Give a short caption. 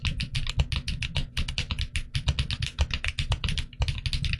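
Continuous fast typing on a TG67V3 mechanical keyboard with Kinetic Labs Latte linear switches and Chalk cherry-profile dye-sub PBT keycaps: a dense, unbroken stream of keystrokes.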